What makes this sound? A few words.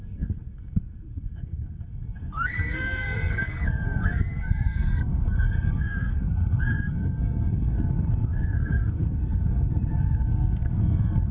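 wind noise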